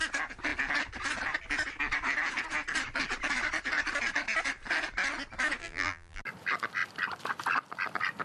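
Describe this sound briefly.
Mallard ducks quacking in a dense, continuous chorus.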